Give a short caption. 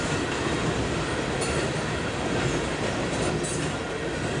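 Norfolk Southern coal train's hopper cars rolling past steadily: a continuous rumble of steel wheels on rail, with scattered clicks of the wheels over the rail joints.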